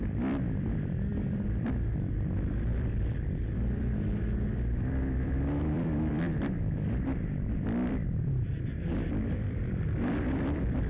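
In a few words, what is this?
motorcycle engine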